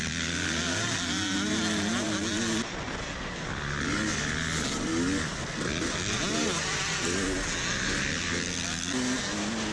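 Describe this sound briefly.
Dirt bike engine revving hard under race acceleration, its pitch climbing and dropping again and again as it shifts through the gears, over a steady rushing noise. The sound jumps abruptly a few times where the footage is cut.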